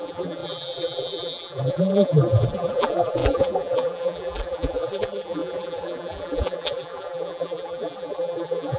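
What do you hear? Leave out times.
Muffled underwater ambience picked up by a camera in the sea: a steady wash of water noise.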